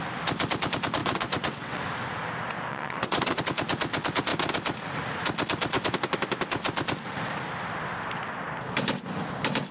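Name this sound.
machine gun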